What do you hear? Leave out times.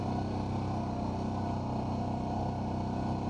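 ATV engine running under way, steady and loud.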